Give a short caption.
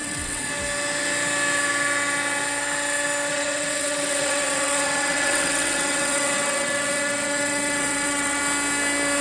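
Nitro RC helicopter's glow engine and rotor whining steadily in flight. The sound grows gradually louder as the helicopter comes close.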